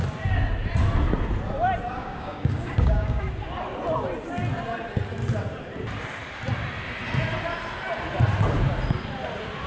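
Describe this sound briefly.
Indoor soccer on artificial turf: repeated sharp thuds of the ball being kicked and hitting the turf and boards, mixed with players shouting to each other during an attack on goal.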